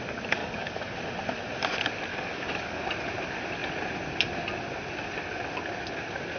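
Light rain pattering faintly and steadily, with a few sharper single drop ticks, the clearest about half a second, two seconds and four and a half seconds in.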